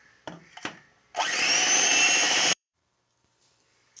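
Electric hand mixer beating cake batter in a bowl. It is switched on about one and a half seconds in with a whine that rises as the motor spins up, runs for about a second and a half, and then cuts off suddenly.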